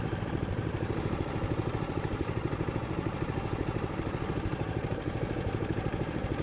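Trailmaster Hurricane 200X mini bike's four-stroke single-cylinder engine running steadily, its firing pulses coming in a quick, even beat.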